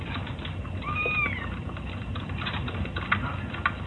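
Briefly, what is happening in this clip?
A white kitten suckling milk from a feeding bottle: a run of faint, quick wet clicks from its sucking.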